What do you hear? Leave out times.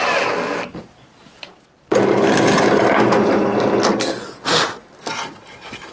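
An AEG 18 V cordless drill runs briefly.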